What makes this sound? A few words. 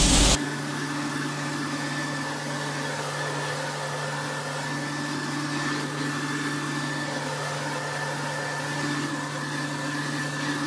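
spray gun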